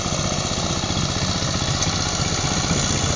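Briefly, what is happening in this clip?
Dongfeng walking power tiller's 12 HP Changchai single-cylinder diesel engine running steadily under load as the rotary blades cultivate a flooded paddy field.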